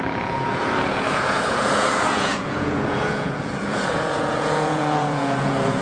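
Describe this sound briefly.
A pack of race cars running on the circuit, several engines at once rising and falling in pitch as they accelerate, shift and lift, with cars passing by.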